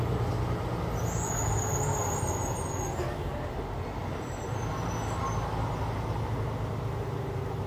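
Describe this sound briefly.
Semi truck's diesel engine running and road noise heard from inside the cab while driving on the highway: a steady low drone that swells and eases slightly with throttle.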